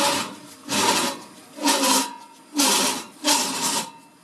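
Two-post car lift's hydraulic power unit run in short jogs: six brief bursts, roughly one a second, as the hanging saw head is inched into position.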